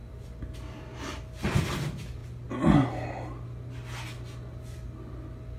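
A person breathing out heavily a few times close to the microphone, faint, over a steady low hum.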